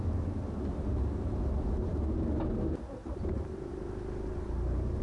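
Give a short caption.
BMW 520d's four-cylinder diesel engine and road noise heard from inside the cabin while driving, the engine note rising and falling in pitch, with a few sudden brief drops in level.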